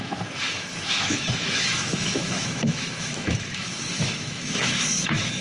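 A handful of sharp knocks and thumps of someone climbing out of a small boat's cabin onto the back deck, over a steady background hiss.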